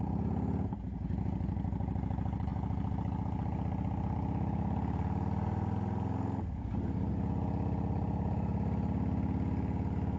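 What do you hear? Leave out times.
Yamaha V-Star 650's air-cooled V-twin running through Vance & Hines Longshot exhaust pipes while the bike is ridden, heard from the saddle.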